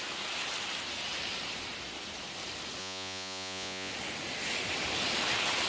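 Ocean surf washing and breaking in the shallows, a steady hiss that swells louder about four seconds in as a wave breaks close by, then eases near the end.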